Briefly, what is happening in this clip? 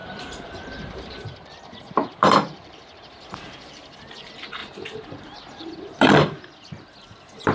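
Large curved knife chopping through raw lamb onto a wooden cutting board.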